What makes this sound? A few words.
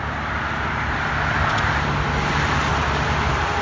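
highway traffic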